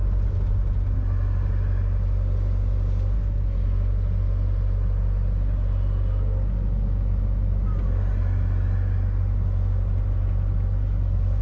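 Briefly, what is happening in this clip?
John Deere 60G mini excavator's diesel engine running steadily, heard from the operator's seat, with a faint whine that rises and falls several times as it works.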